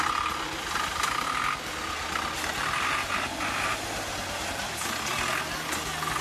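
GAZ-69-type off-roader's engine running under load as the vehicle crawls out of a muddy rut and drives past, with a steady high whine over it. About two and a half seconds in there is a burst of churning noise.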